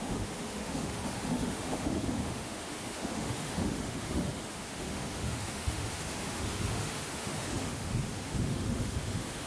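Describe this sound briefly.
Steady rain falling during a thunderstorm.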